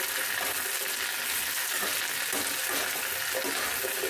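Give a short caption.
Chopped flat beans, potatoes and tomatoes sizzling in hot oil in a kadhai, just added to browned onion and garlic. A metal ladle stirs them, scraping and knocking against the pan now and then.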